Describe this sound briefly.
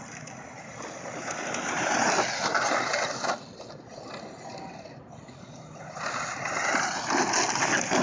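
Electric Traxxas Slash 4x4 radio-controlled short-course truck driving on loose dirt, with motor whine and tyres grinding on the ground.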